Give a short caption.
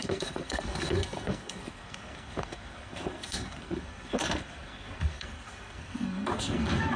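Handling noise from a phone being held and moved about: scattered knocks and clicks.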